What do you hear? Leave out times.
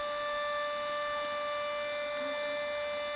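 A swarm of agitated, defensive Africanized honey bees buzzing close around the microphone, with scattered clicks.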